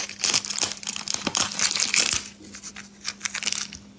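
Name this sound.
plastic film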